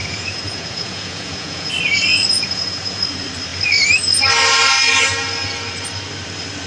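Indian Railways passenger coaches rolling steadily past on the track, with a train horn sounding once for about a second a little past the middle. Two short high chirping glides come just before the horn.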